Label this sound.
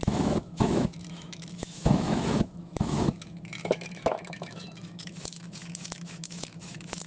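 spray can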